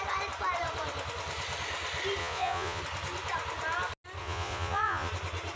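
Motorcycle engine idling, a steady low pulse under voices, with a brief cut-out about four seconds in.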